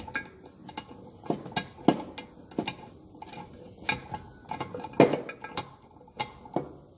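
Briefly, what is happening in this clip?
Hammer blows on a bolt set through a white disc lying in a steel vise.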